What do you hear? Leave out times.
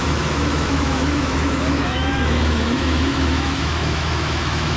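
Diesel tractor engine running steadily with a low rumble.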